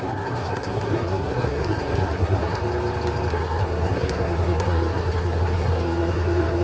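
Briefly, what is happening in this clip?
GE top-loading washing machine in its spin cycle, the drum and agitator spinning fast with a steady motor hum.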